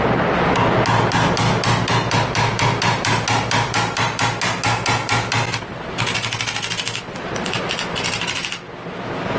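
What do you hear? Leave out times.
Wood chisel scraping along the edge of a plywood block held in a bench vise, making rapid rattling ticks.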